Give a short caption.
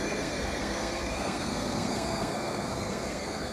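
Electric motor and all-metal geared transmission of an HG P802 radio-controlled 8x8 truck, fitted with extra gear reduction, whining steadily under load as it crawls up a steep wet grass slope.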